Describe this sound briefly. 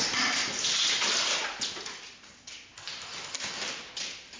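Airsoft guns firing indoors.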